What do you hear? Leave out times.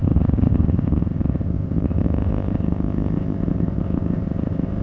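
Triumph Scrambler 1200 XC's parallel-twin engine running under way in city traffic.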